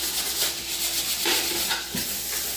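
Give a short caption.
Kitchen sponge scrubbing a pot lid, a soft rubbing.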